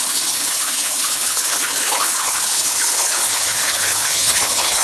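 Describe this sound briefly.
CNC plasma torch with a 45-amp tip cutting 16-gauge hot-rolled steel at 300 inches a minute: a steady hiss of the arc and cutting air.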